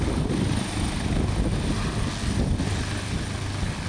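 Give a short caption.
Maryland State Police AgustaWestland AW139 twin-turbine helicopter lifting off and climbing away. Its rotor and engine noise stays loud and steady, with a thin high whine running through it.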